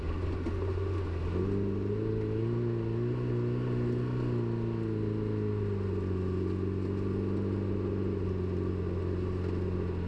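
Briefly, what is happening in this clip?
Toyota pickup's engine heard from a camera on its hood.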